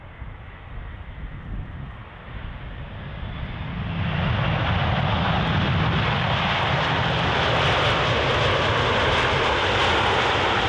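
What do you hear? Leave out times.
Airbus A380 jet engines during landing: a low rumble as the airliner touches down.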